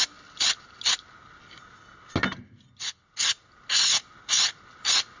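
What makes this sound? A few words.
spray can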